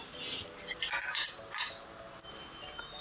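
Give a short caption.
Metal spoon clinking and scraping against a non-stick frying pan as ghee is spooned into it, in several short bursts of clicks and scrapes.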